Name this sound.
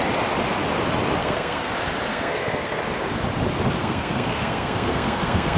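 surf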